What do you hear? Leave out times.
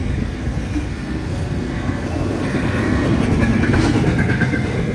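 Double-stack intermodal freight cars rolling past at close range: a steady, loud rumble of steel wheels on rail.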